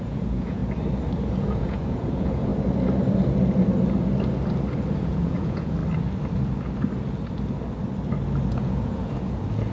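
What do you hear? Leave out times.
A man chewing a mouthful of burger, faintly, over a steady low rumble inside a car cabin.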